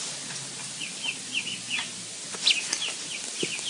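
Khaki Campbell duckling peeping: a faint, quick series of short high peeps, about four a second.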